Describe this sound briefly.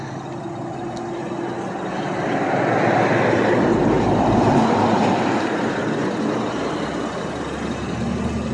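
Road traffic.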